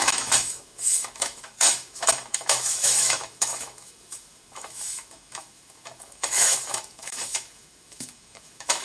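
Paper trimmer and paper being handled on a tabletop: scattered light clicks and knocks, the loudest about one and a half seconds in, and a short rustle of paper a little past halfway.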